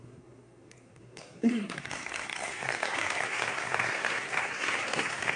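Audience applauding, starting about one and a half seconds in and then holding steady after a quiet moment of room tone.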